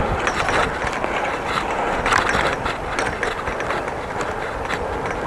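Bicycle being ridden: steady road noise with irregular mechanical clicks and rattles from the bike.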